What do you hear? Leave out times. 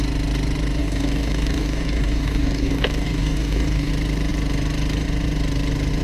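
A boat's engine idling, a steady low hum that does not change.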